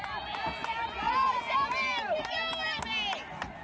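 Spectators cheering and shouting in high, excited voices, several at once, dying down about three and a half seconds in. Under the voices there are short sharp taps at about three a second.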